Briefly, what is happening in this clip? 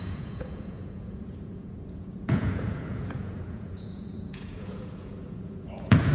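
Basketball striking a hardwood gym floor and the player's hands: five sharp, irregularly spaced hits, each ringing out in the big hall's echo.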